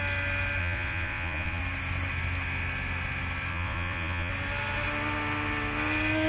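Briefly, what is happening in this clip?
Racing motorcycle's engine at speed on a track, heard from a camera mounted on the bike, its pitch sinking and rising with the revs through the corners.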